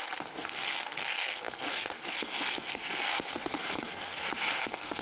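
Aerial fireworks going off in quick succession: a dense crackle with many sharp pops and bangs layered close together.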